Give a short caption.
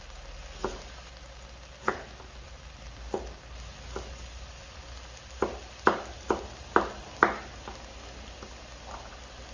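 Kitchen knife cutting potatoes and carrots on a wooden cutting board.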